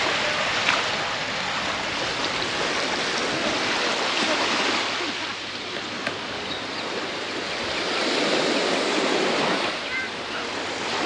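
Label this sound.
ocean waves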